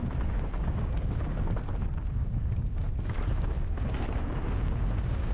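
Mountain bike riding fast down a dirt trail: wind rumbling heavily on the microphone, over a steady grainy crackle of tyres rolling across dirt and small rocks.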